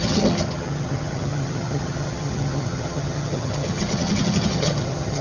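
Industrial single-needle sewing machine stitching in short runs: a quick burst near the start and another about three and a half seconds in. A steady motor hum runs between them.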